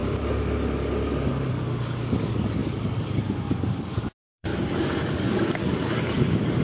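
Diesel engine of an Eicher tipper truck running steadily as the truck pulls away over a dirt track. The sound drops out completely for a moment about four seconds in, then picks up again.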